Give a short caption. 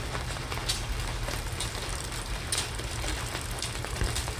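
Steady light rain under an umbrella, a soft hiss scattered with sharp ticks of single drops striking the umbrella and wet pavement.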